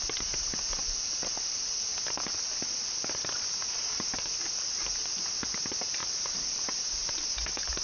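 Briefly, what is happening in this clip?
Insects chirring steadily in a high, even chorus.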